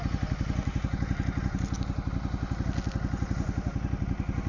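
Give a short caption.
Motorcycle engine running with its pitch slowly rising.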